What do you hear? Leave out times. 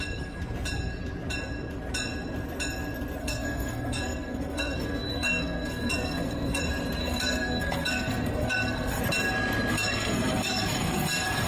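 Diesel-electric locomotive rolling slowly past, its engine and rumble growing louder as it nears.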